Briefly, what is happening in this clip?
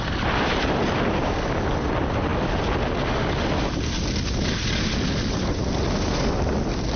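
Wind buffeting the microphone.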